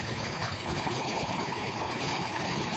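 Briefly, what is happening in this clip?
ALCO diesel locomotive approaching and passing at speed.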